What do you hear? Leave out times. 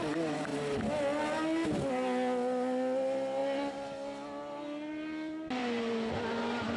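Hillclimb race car's engine at high revs accelerating out of a hairpin.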